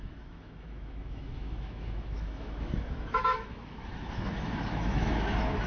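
A vehicle horn gives one short toot, then a small flatbed truck's engine and tyres grow louder as it drives past on the road.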